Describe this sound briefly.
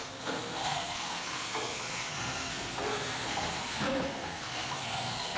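1/10-scale 2WD short course RC trucks racing on a dirt track: a dense mix of motor whine rising and falling with throttle and tyres on the dirt, broken by scattered short knocks from landings and bumps.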